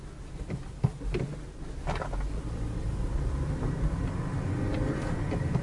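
Car driving, heard from inside the cabin: a steady low rumble of engine and road, with two brief knocks, one about a second in and one near the end.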